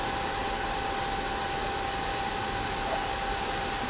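Steady room noise: an even hiss with one faint, thin steady tone above it, and no other events.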